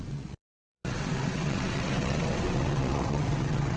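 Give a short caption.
Steady low engine hum, as of a motor vehicle running.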